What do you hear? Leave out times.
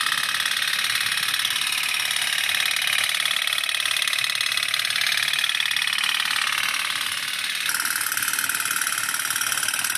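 Several toy pop-pop steam boats running in a bowl of water, their engines making a steady, rapid puttering rattle.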